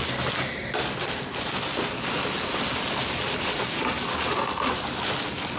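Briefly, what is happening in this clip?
Wig packaging crinkling and rustling as it is handled, in uneven small crackles and ticks.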